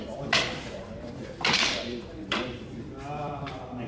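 Wooden fighting sticks clacking in a sparring bout: a sharp crack about half a second in, a louder, longer clatter near the two-second mark, and a lighter knock soon after.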